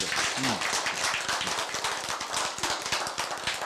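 A roomful of people clapping their hands: a dense, steady round of applause.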